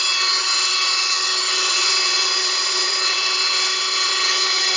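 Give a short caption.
Fein MultiMaster oscillating tool switched on, its motor whine rising quickly to a steady pitch as it cuts plexiglass.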